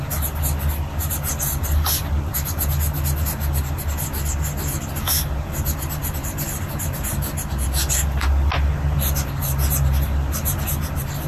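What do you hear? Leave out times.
Fountain pen with a double-broad nib writing cursive on dot-grid paper: faint, soft scratching of the nib in short strokes.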